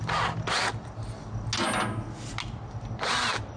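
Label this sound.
cordless drill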